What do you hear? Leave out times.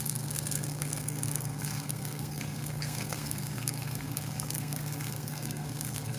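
Chicken pieces frying in oil in a pan, a steady sizzle with fine crackling pops.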